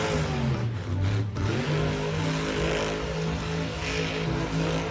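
Monster truck's supercharged V8 engine revving. Its pitch dips and climbs again over the first two seconds, then holds steady.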